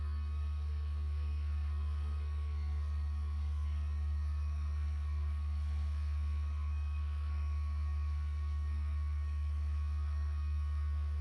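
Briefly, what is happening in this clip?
Portable heat press humming loudly and steadily while it presses, its countdown timer running.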